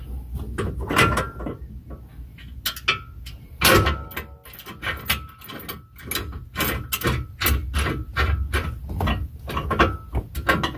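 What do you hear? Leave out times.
Irregular small metallic clicks and clinks of a steel grill-guard mounting bracket and its bolts being handled and fitted by hand under the vehicle.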